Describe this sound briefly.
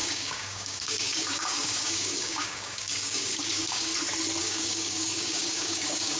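Bathroom sink faucet running while hands splash water onto the face.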